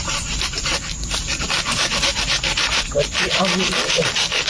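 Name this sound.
hand saw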